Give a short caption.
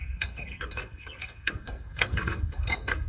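Metal combination wrench turning a bolt into a wheel-bearing flange and hub adapter, giving irregular metallic clicks and scrapes as it is moved and reset on the bolt head, stroke after stroke.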